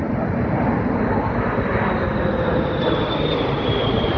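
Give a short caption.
Jet engines of a B-1 bomber and its escorting fighter jets flying overhead: a steady rumbling roar.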